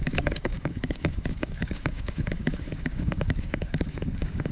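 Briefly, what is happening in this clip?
Jostling noise from a camera strapped to a walking dog.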